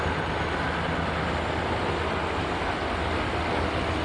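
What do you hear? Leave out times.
Scania P440 6x6 dump truck's diesel engine pulling a load of sand through mud, its note rising and falling with the throttle.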